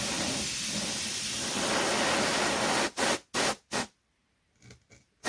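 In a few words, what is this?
airbrush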